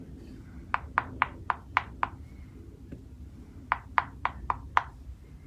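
Back end of a paintbrush tapping paint dots onto a door hanger: two quick runs of light taps, six and then five, about four a second.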